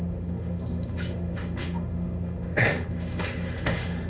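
Steady low room hum with a few faint clicks and knocks from someone handling things out of sight, the sharpest knock a little under three seconds in.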